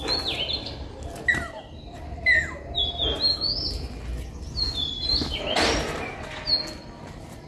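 Birds chirping with short, high calls that glide and step in pitch, repeated every second or so. There is a short burst of noise about five and a half seconds in and a single sharp click near the end.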